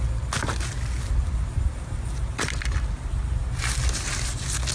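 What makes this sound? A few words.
food scraps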